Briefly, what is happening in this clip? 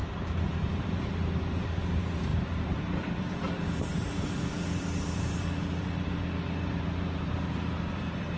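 Caterpillar 330CL excavator's C-9 diesel engine and hydraulics running steadily while the upper structure swings.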